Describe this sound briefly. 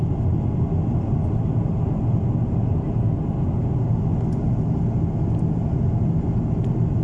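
Steady jet airliner cabin noise in flight, heard from a window seat beside the engine: a constant low engine drone under the rush of air.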